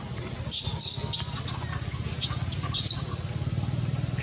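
Short high-pitched animal squeaks, a quick cluster about a second in and another near three seconds, over a steady low hum.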